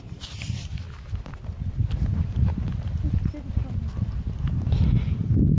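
Footsteps on dry, cracked mud: a scattered string of small clicks and scuffs over a low rumble.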